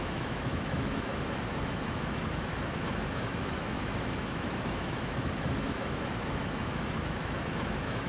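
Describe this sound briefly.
Steady city street traffic noise: an even low rumble of road vehicles, with no distinct passes, horns or other sudden sounds.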